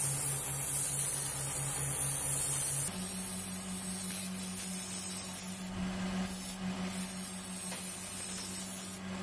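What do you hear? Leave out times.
Bench grinder running with a steady motor hum while a used bandsaw blade is pressed against its wheel, giving a hissing grind.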